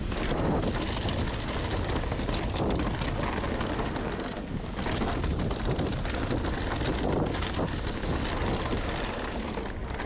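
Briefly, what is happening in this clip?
Riding noise from an electric mountain bike going fast down a dirt trail covered in dry leaves: tyres rolling over leaves and dirt, with wind rushing over the camera microphone.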